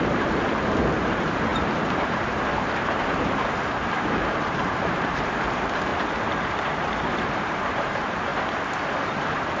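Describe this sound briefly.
Heavy rain pouring steadily during a thunderstorm.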